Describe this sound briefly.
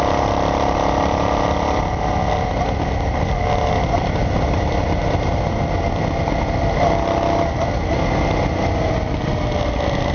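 Vehicle engine and road noise on a highway drive, steady and loud.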